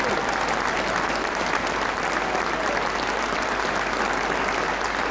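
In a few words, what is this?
audience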